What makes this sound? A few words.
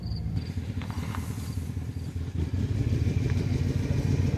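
vehicle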